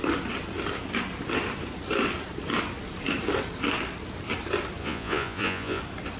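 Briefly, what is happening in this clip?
Chewing of crispy candy-coated pretzels.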